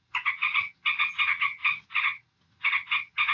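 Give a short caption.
Yellow-vented bulbul giving its continuous rapid rattling chatter.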